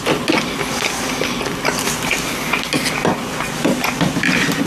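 A person chewing a mouthful of toast: scattered wet mouth clicks and smacks, the sharpest a little over three seconds in.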